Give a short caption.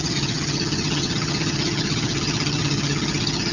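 A boat engine runs steadily at cruising speed, loud and low.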